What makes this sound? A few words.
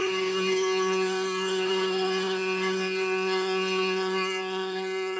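hum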